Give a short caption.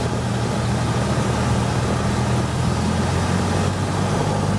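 Cessna 172's single piston engine and propeller running steadily inside the cabin on final approach, with wind rush over the airframe.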